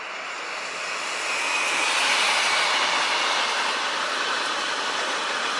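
Freight train of loaded car-transporter wagons rolling past, a steady rush of wheels on rails that swells over the first two seconds and stays loud.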